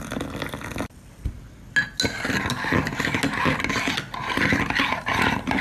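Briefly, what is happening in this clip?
A low hum.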